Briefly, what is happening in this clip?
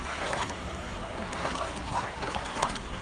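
Wellington boots wading through shallow water, sloshing and splashing with each step.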